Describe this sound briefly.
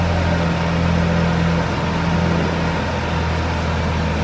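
2022 Volkswagen Tiguan 1.5 TSI (150 hp) turbocharged four-cylinder petrol engine idling steadily, heard from behind at the exhaust.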